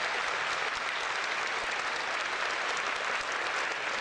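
Large seated audience applauding: dense, steady clapping that fills a big hall.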